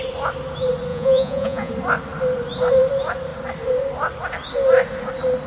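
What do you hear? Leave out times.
Animal calls.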